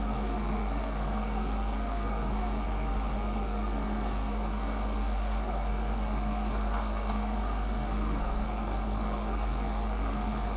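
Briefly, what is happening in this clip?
Steady low hum with an even hiss and a few constant tones, unchanging throughout.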